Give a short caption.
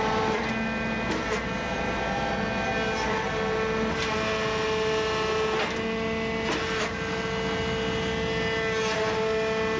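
Wood briquette press and its silo feed running: a steady, loud mechanical whine made of several tones, with irregular knocks and clunks.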